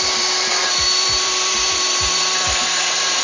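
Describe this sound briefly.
Dremel rotary tool running at a steady high speed with a small sanding drum, grinding the burrs off the cut edges of a chrome steel D-ring held against it by hand. A constant whine of several fixed pitches over a grinding hiss.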